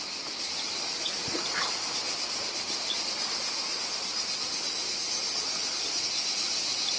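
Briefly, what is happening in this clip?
Steady, high-pitched chorus of cicadas, with a few faint ticks and taps.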